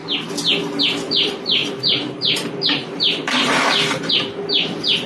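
A bird calling: a run of about fourteen short notes, each sliding down in pitch, about three a second. A brief louder scrape or clatter about three and a half seconds in, over a faint steady low hum.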